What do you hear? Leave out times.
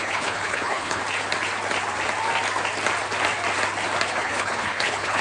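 An audience applauding.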